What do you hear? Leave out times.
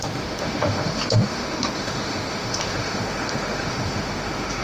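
Samosa rolls deep-frying in hot oil with a faint, steady sizzle, and a few light clicks as a wire-mesh skimmer stirs them against the wok.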